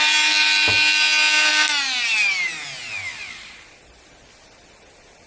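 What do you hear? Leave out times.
Small handheld rotary tool with a grinding bit, running against a deer antler: a steady high motor whine that wavers in pitch as the bit bears on the antler.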